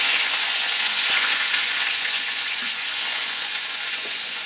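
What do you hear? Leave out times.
Ginger paste frying in hot mustard oil with the tempering spices, stirred with a wooden spatula.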